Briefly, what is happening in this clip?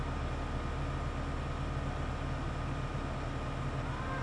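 An engine running steadily: a constant whine over a low hum.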